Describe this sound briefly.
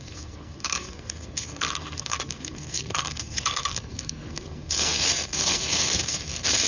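Paper-and-foil wrapper of a Mentos roll being torn and crinkled, with scattered sharp clicks as mints drop into a plastic cup.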